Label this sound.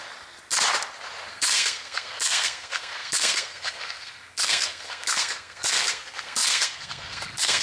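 rifle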